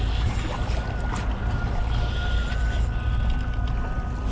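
Wind buffeting the microphone with a low, steady rumble, over small water sounds at the shoreline, and a faint thin whine through the middle.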